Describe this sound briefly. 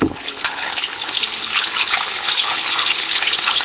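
A cleaver chopping green onions on a wooden cutting board.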